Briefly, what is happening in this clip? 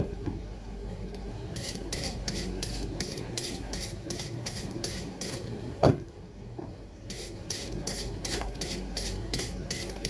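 A carrot being shredded into strips with a hand-held peeler, in runs of quick repeated scraping strokes broken by short pauses, with a few sharp knocks.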